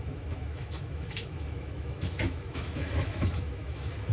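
A steady low hum runs under a handful of light knocks and rustles, as items are handled and moved about while rummaging.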